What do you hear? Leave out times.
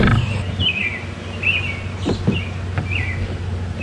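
Small birds chirping over and over, with a string of knocks, bumps and scrapes as a metal Coleman camp grill is pulled out of a wooden storage box under a truck-bed sleeping platform and the hinged platform is lowered.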